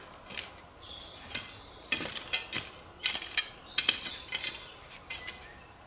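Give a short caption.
A series of sharp, irregular knocks and cracks, a dozen or so.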